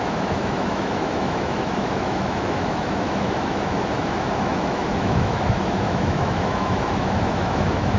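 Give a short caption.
Steady rush of river water flowing over stones.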